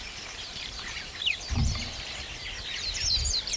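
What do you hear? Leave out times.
Many small birds chirping and trilling in quick, overlapping calls, with irregular low rumbling bumps underneath.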